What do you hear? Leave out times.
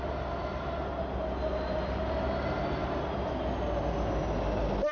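Class 59 diesel-electric locomotive approaching at the head of a heavy freight train, its two-stroke EMD engine running with steady tones and rumble that grow gradually louder.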